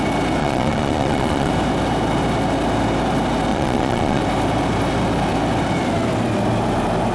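1977 Caterpillar D8K crawler dozer's diesel engine idling: a steady low rumble with a faint, even whine above it.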